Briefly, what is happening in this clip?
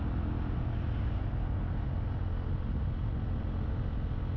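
Motorbike engine running under way, over a steady rush of road noise.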